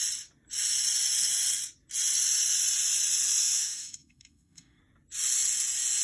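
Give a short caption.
VEX IQ motor driving small plastic gears along a plastic linear rack track, a whirring gear noise as the lift carriage travels back and forth.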